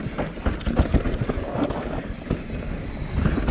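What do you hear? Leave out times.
Santa Cruz Bronson mountain bike descending a rocky trail: a continuous clatter of tyres over rocks with chain and frame rattle, over a low wind rumble on the microphone.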